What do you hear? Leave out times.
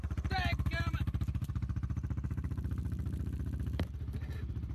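An ATV (four-wheeler) engine running steadily at a low drone.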